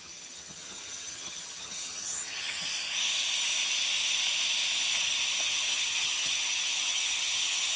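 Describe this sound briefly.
A few scattered clicks and knocks.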